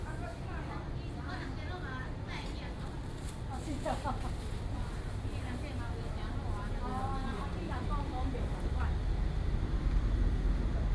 古亭市場, Da’an Dist., Taipei City - Walking in the traditional market
Walking in the traditional market, Small alley